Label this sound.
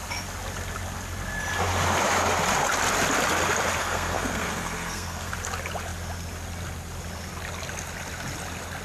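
water lapping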